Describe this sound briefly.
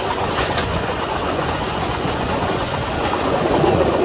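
Steel wheels of a pedal rail bike (vélorail) rolling along railway track in a steady rumble, with a few sharp clicks as the wheels cross rail joints.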